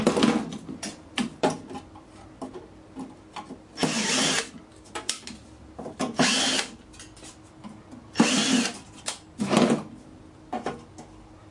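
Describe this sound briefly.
Cordless drill-driver backing screws out of a sheet-metal instrument case.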